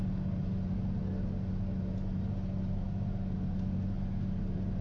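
Tractor engine and pull-type forage harvester running steadily under load while chopping standing corn: a loud, even engine drone with the harvester's machinery underneath.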